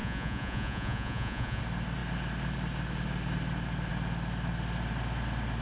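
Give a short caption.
Class 222 Meridian diesel multiple unit pulling into the platform.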